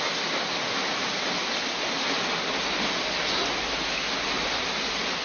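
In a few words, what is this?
rain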